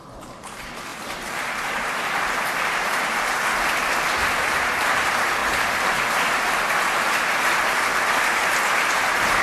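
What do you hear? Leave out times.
Concert audience applauding, welcoming the performers as they walk on stage.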